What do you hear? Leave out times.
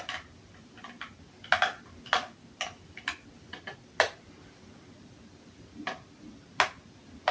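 About a dozen faint, sharp, irregularly spaced clicks of a handheld static-discharge spark tool being fired at a StackMat G5 Pro timer and its cord, a test of whether a static shock resets the timer; it does not.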